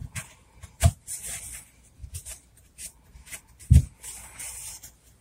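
Paper towel rubbing in short, scratchy wiping strokes over a small outboard engine block, faint, with two soft knocks about one and four seconds in.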